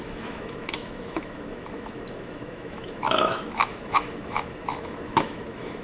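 Short, sharp clicks of computer input, about seven in all: two in the first half and a quicker run of about five in the second half.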